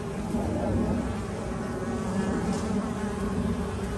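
Many mason bees buzzing in flight around their wooden nesting blocks, a steady overlapping hum.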